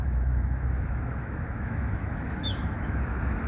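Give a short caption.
Bird calls: a few faint short chirps.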